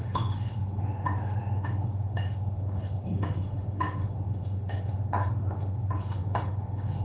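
Light clinks and scrapes of a steel spoon against a plate, coming singly at irregular intervals, as spice powder is pushed off the plate into the pan. A steady low hum runs underneath.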